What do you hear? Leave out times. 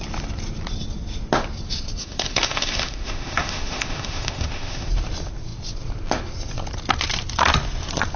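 Fingers squeezing and crumbling cornstarch and gym chalk: irregular soft crunches and crackles as the powdery crust breaks, with louder sharp snaps now and then.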